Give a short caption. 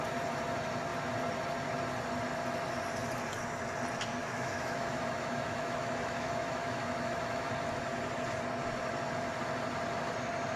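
Turret lathe running steadily with a low hum and a held tone.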